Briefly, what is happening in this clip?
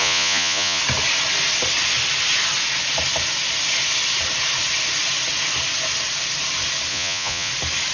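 Thin slices of raw beef sizzling with a steady loud hiss in hot oil in a nonstick wok. A spatula stirs them, giving scattered scrapes and knocks against the pan.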